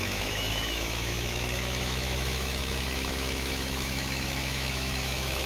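Diesel tractor engine running at a steady speed, low and even, over the noise of a crowd.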